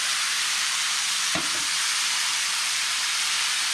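Seasoned curry goat meat sizzling loudly as it goes into a pot of hot oil with curry powder burned in it, a steady frying hiss. A single short knock sounds about one and a half seconds in.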